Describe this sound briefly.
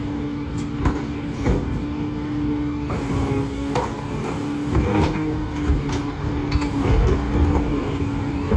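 Freightliner Econic McNeilus rear-loader garbage truck at work.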